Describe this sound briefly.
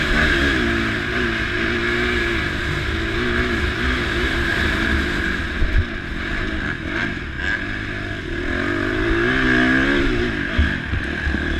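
KTM 350 SX-F four-stroke single-cylinder motocross engine, revved hard and rising and falling in pitch over and over as the bike races around the track.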